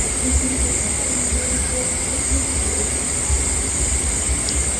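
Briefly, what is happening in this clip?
Night ambience: a steady, high-pitched insect chorus over a low, uneven rumble.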